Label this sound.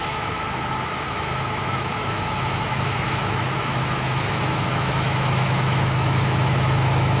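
diesel locomotive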